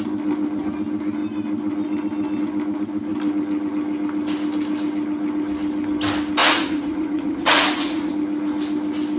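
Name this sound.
chick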